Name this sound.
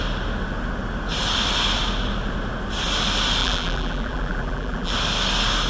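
spray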